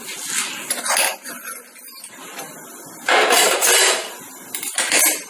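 Kitchen dishes and a spoon clinking and knocking against bowls on a counter: a few separate knocks, then a longer clatter a little past halfway and one more knock near the end.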